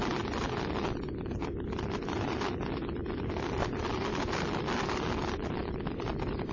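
Wind noise on the microphone over the steady running of a motorcycle riding along at town speed.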